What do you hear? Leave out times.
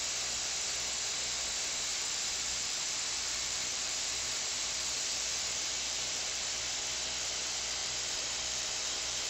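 Excavator-mounted rock drill attachment drilling continuously into granite, a loud, steady hammering din over the excavator's running engine.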